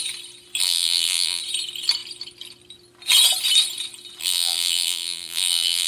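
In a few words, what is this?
chimes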